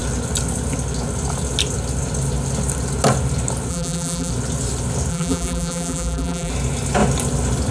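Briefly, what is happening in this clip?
Chopsticks clicking now and then against a plate and bowl while someone eats, over a steady faint hiss.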